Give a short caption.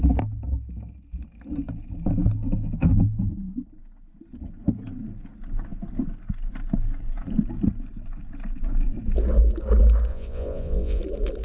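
Muffled underwater gurgling and water movement picked up by a camera in its waterproof housing.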